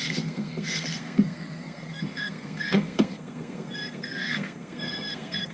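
LaTrax Rally 1/18-scale RC car's electric drive motor and drivetrain run in short bursts under radio throttle on the bench, as a check after reassembly. First a whirring rush, then several short pulses of steady high motor whine, with a couple of sharp clicks about two and a half seconds in.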